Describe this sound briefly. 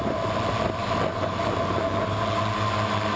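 Electric motors and propellers of a multirotor drone running steadily in flight, heard from its onboard camera: a loud, constant whine with two steady tones over a rush of noise.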